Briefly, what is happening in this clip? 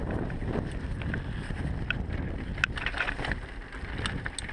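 Wind buffeting an action camera's microphone during a mountain bike descent on dirt singletrack, over tyre rumble and frequent small clicks and rattles from the bike bouncing over the trail. The wind noise eases briefly a few times.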